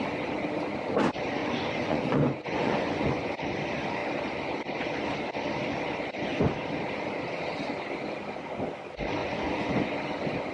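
Bedding being handled while a bed is made: a steady rustling rush of sheets and duvet with three short knocks.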